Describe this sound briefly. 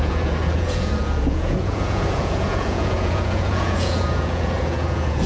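Autocar/Heil front-loader garbage truck's engine running steadily at low revs as the truck creeps forward, with several short clanks and rattles from the body and lift arms.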